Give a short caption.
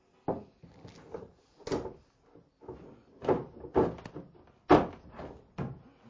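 Wooden drawers of a Harbor Freight Yukon workbench being pushed in and pulled out on their plastic slide rails: a series of irregular short slides and wooden knocks as they are fitted and tried.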